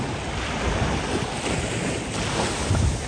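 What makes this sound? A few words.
ocean waves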